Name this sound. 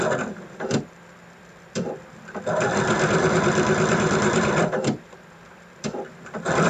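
sewing machine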